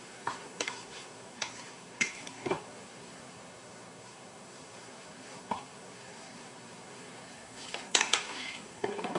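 Scattered clinks and knocks of a spatula against a metal cake turntable and cake board while buttercream is spread on a small cake, some in quick clusters, over a steady background hum.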